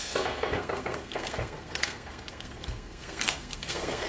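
Plastic cling film crinkling and rustling under gloved hands as a wrapped guitar is pressed down into the case's soft filler, with scattered small clicks and a couple of soft knocks.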